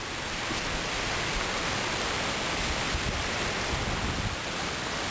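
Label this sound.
ocean surf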